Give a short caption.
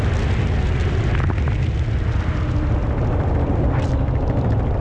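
Yamaha Raptor 660 ATV's single-cylinder four-stroke engine, breathing through Yoshimura pipes and headers, running hard under way. Its pitch climbs and drops as the throttle is opened and eased off.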